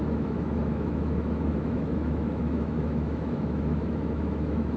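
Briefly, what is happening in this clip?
Bard 2.5-ton wall-hung heat pump running steadily in heat mode: an even, deep mechanical hum with a steady tone above it.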